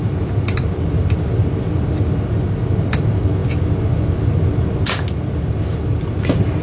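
Spring-loaded desoldering pump (solder sucker) clicking as it is worked at a heated joint, pulling molten solder off the leads of a failed capacitor on an LCD monitor power board. One loud snap about four and a half seconds in and two more close together near the end, with fainter clicks between, over a steady low hum.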